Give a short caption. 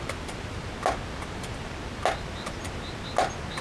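Daisy PowerLine 901 multi-pump air rifle being pumped.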